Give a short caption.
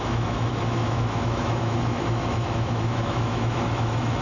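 Outdoor air-conditioner condenser unit running close up: a steady low compressor hum under the even rush of the condenser fan.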